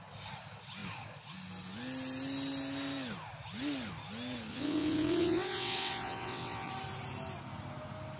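Electric motor and propeller of a small homemade RC plane whining, the pitch rising and falling with the throttle, dipping twice about three and a half seconds in, then holding higher. The sound eases near the end as the plane flies off.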